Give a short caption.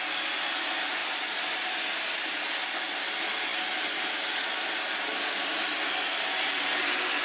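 iRobot Roomba 600-series (Roomba 650) robot vacuum running on a hard wooden floor: a steady, even whir of its suction fan and brush motors, with a few faint steady tones in it.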